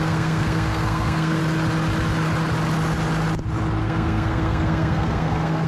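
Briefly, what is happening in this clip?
Car engine held at high, steady revs during a burnout, over the hiss and squeal of a spinning tyre.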